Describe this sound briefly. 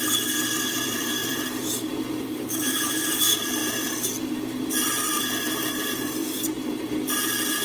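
Bandsaw running steadily while its blade cuts into a wooden block in a series of relief cuts.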